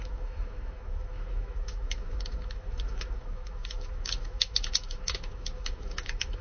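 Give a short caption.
Light, irregular clicks and rattles as hands work a tyre plug repair kit, pulling a sticky rubber plug strip off its card, over a steady low rumble.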